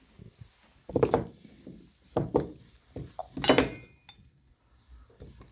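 Three dull thuds about a second apart, the last with a brief high metallic ring.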